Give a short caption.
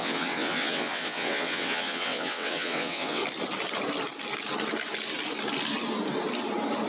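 Industrial shredder or crusher working through material, a loud, dense and continuous metallic clatter and rattle.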